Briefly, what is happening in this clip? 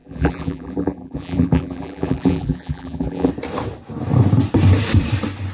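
Cardboard box flaps and packing material rustling, with irregular knocks and bumps as hands dig into the box to unpack a heavy crate.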